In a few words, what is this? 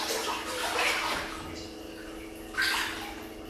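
bathwater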